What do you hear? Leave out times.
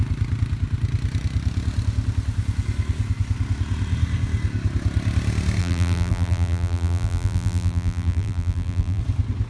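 Off-road vehicle engines: a close engine running with a steady low throb throughout, and a youth ATV's engine revving up and down at times as it rides through mud puddles.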